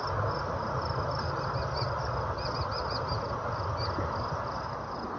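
Short high chirps repeating about three times a second, over a steady low rush of outdoor background noise.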